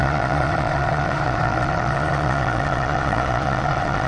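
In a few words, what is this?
truck engine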